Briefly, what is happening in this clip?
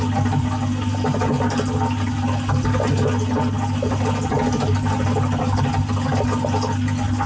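Aquarium water moving and trickling, over a steady low hum, with small irregular clicks scattered through.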